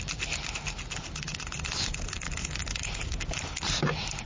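Light, irregular metallic clicking and scraping as a socket spins a nut down a threaded M6 bolt by hand. One stronger knock comes about four seconds in.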